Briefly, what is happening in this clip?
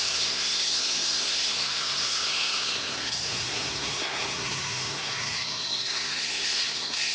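Electric abrasive chop saw cutting stainless steel stock: a loud, steady grinding, with a whine that falls in pitch as the blade spins down.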